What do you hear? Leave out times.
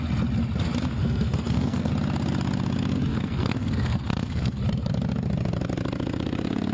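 Motorcycle engine running loud and steady with a fast exhaust pulse.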